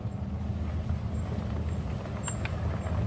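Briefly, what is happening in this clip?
Small vehicle driving slowly over a rough dirt road: a steady low rumble of tyres and body, with a few brief clicks and squeaks from the vehicle on the bumps of this squeaky stretch.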